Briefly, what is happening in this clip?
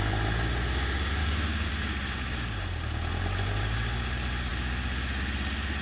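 Toyota 4x4 pickup's engine running at low revs, its pitch rising and falling several times as the truck crawls over a large rock.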